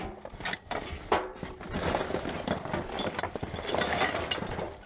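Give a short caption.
Rubbish rustling and clinking as gloved hands dig through a steel drum bin, shifting plastic packaging, cardboard boxes and containers.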